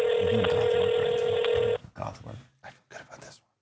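Telephone ringback tone of an outgoing call played over a speaker: one steady ring about two seconds long, the call not yet answered. A few faint voice sounds follow.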